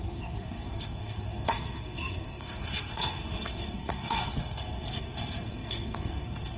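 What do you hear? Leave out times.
Tennis balls struck by rackets and bouncing on a hard court.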